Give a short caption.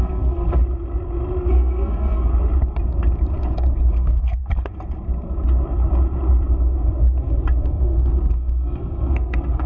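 Wind buffeting the microphone of a bicycle-mounted action camera while riding, over the steady hum of knobby mountain-bike tyres rolling on asphalt. Scattered sharp clicks and rattles from the bike going over bumps.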